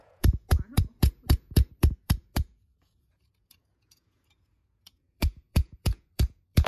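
Small hammer tapping a thin cut copper piece against a metal stake to shape it: a run of about nine light strikes at about four a second, a pause, then four more, with a faint high ring over the strikes.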